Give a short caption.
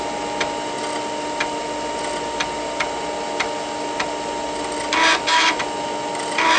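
A 5.25-inch floppy drive running and reading.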